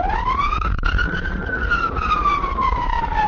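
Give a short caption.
Fire engine's siren on a wail.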